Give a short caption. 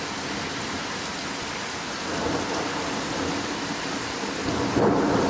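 Steady rain falling, with rolling thunder.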